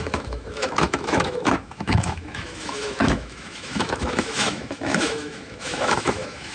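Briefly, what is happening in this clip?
Hard plastic shell of an Aikatsu Phone Look toy phone being handled and pried at its edge: irregular scraping and rubbing with several sharp clicks and knocks.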